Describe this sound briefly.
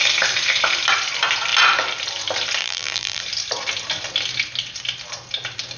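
Whole cumin seeds, bay leaves and dried red chillies sizzling and crackling in hot mustard oil in a kadai, with a spatula stirring them.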